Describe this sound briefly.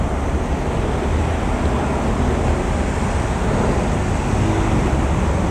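Wind buffeting an outdoor microphone.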